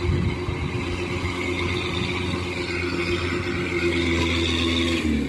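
Engine of a tracked rice-hauling carrier loaded with rice sacks, running steadily as it drives across the paddy and getting louder; near the end its pitch drops briefly.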